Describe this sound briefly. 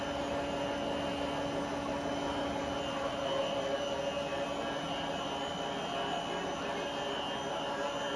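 DP85-III twin-screw corn puff extruder running in production: its electric drive motor, gearbox and screws make a steady machine hum with a constant high whine.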